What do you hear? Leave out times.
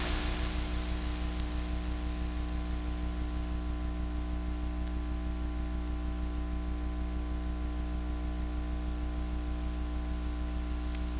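Shortwave receiver tuned in AM to a numbers station's carrier with no voice on it.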